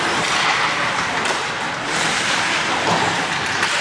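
Ice hockey game noise in an indoor rink: a steady hiss of skate blades carving and scraping the ice, with a few faint clicks.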